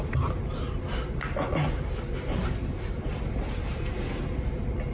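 A man beatboxing with his fist at his mouth: a low thump and a couple of sharp mouth clicks in the first two seconds, then only the steady low hum of the room.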